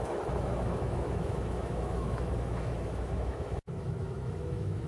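Wind buffeting the microphone, an uneven low rumble over a steady outdoor hiss; the sound drops out for an instant about four seconds in.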